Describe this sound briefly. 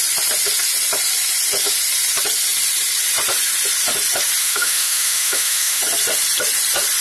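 Diced chicken breast sizzling in hot vegetable oil in a nonstick pot: a steady frying hiss.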